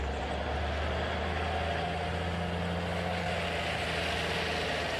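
Heavy diesel semi truck engine running steadily at low speed, a deep even drone as the truck rolls slowly up close.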